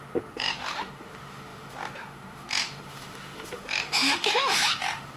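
Sun conures inside a clear travel carrier giving a string of short calls and chirps, some gliding up and down in pitch, most crowded about three and a half to four and a half seconds in.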